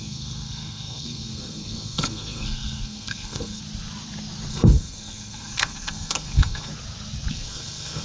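Knocks and clicks of fishing tackle being handled on a boat deck, with one loud thump about five seconds in and a few smaller knocks just after, over a steady low hum.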